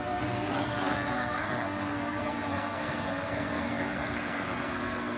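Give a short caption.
Several 50 hp outboard engines on racing tunnel-hull powerboats, a steady drone whose pitch wavers as the boats pass at speed.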